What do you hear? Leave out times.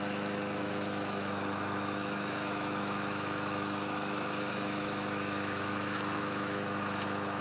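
Honda GXV160 single-cylinder four-stroke mower engine running steadily at speed.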